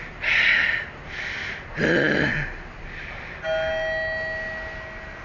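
A few loud, harsh bursts, then an elevator's arrival chime: one bell-like ding, several tones together, fading away over about two seconds.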